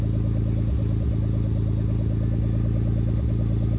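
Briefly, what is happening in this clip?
The twin-turbo V6 of a 1995 Nissan 300ZX, fitted with a 3-inch exhaust and test pipes, idling steadily and loudly at the tailpipes.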